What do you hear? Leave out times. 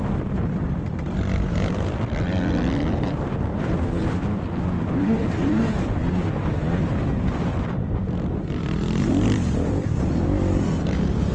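Motocross bike engine revving up and down over and over as it is ridden around a dirt track.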